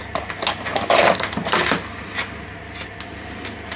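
Plastic toys clicking and clattering in a plastic bowl as an African grey parrot rummages through them with its beak. The knocks are busiest in the first two seconds, the loudest about a second in, then thin out to a few light ticks.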